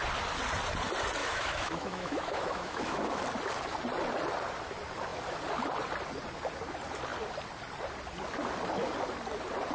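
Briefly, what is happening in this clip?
Small waves lapping softly and repeatedly on a river's sand and pebble shore.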